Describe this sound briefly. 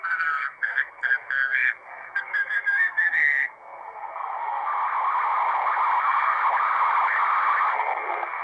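Shortwave receiver audio from a smartphone SDR app tuned in the 40-metre amateur band.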